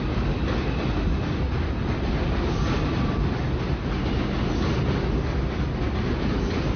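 Subway train running on the rails: a loud, steady rumble with a sharper clack about every two seconds.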